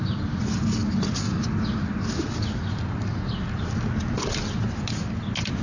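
Sharp plastic clicks and taps of hands working the wiper motor's wiring connector: one click about halfway through, then several quick clicks near the end, over a steady low background hum.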